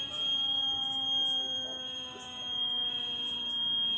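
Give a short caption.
Building fire alarm sounding a steady high-pitched tone with a pulsing beep over it, while a fire engine's siren slowly winds down in pitch underneath.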